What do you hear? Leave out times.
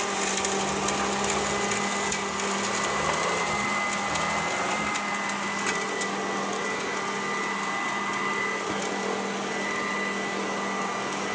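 Kent Euroclean upright vacuum cleaner running steadily over carpet as it picks up test dirt, its motor giving a steady whine.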